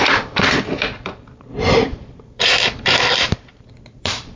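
LEGO plastic pieces being handled and pressed together: a series of short, irregular clicks, rubs and scrapes of plastic on plastic.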